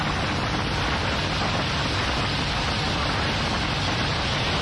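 Thames Clipper river boat underway: a steady rushing of water and wind over a low, even engine drone.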